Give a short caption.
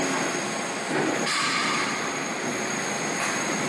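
Pneumatic clamp cuber for concrete blocks running.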